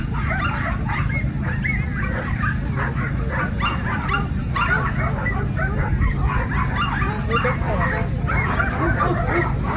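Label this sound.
dog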